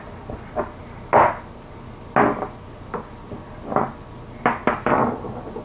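Scattered knocks and clicks from a webcam being handled and clipped onto the top of a computer monitor. The two loudest come about one and a half and two and a half seconds in, with a quick run of clicks near the end.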